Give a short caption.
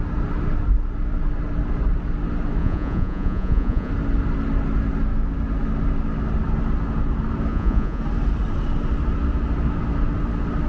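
Steady rumble of a motor vehicle with a constant humming drone.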